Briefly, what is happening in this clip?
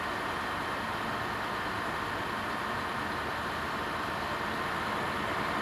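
A vehicle engine idling close by: a steady, loud running noise with a steady whine on top.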